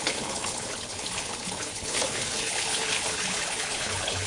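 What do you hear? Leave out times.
Engine coolant pouring steadily out of a BMW 528i's engine as the water pump is worked loose, splashing into a drain pan below.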